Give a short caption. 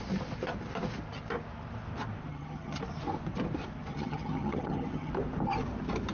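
Irregular clicks, taps and knocks of a metal hand tool and hard plastic parts being handled at a van's rear HVAC box, over a steady low hum.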